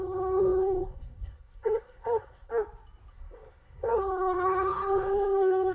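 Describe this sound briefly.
Grand Bleu de Gascogne scent hounds baying on a hare's line.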